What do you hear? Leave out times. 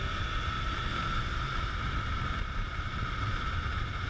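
Wind rushing over the microphone of a camera on a moving motorcycle, with the motorcycle's engine running steadily underneath, its pitch drifting slowly with the throttle.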